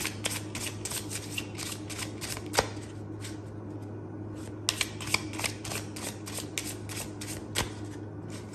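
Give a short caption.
A deck of playing cards being shuffled by hand in two spells of quick, crisp card clicks, with a short pause between them, over a low steady hum.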